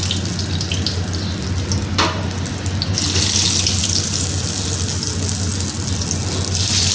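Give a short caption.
Gram-flour-coated potato fingers going into hot oil for deep frying.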